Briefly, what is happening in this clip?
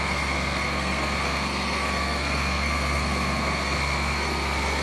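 Farmtrac 4x4 tractor's diesel engine running steadily as it hauls a loaded trailer through mud, its note rising and falling slightly.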